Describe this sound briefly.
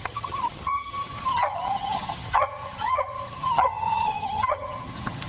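A dog giving short, high yips and whines again and again in clusters, each call bending in pitch.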